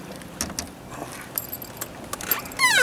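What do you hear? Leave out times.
Hooked spotted bass splashing and thrashing at the water's surface beside the boat as it is landed, with scattered sharp clicks and rattles.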